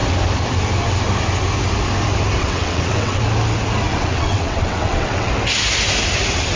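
Steady low rumble of a bus engine and traffic, with a sudden loud hiss of bus air brakes about five and a half seconds in that lasts a second or two.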